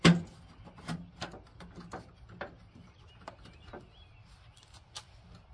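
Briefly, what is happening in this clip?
Plastic shift-lever console being pried up off a lawn tractor's plastic fender.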